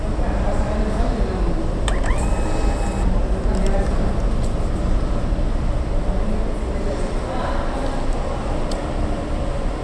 Subway T Mariatorget, West entrance. Walking around in the ticket hall.
Stockholm, Sweden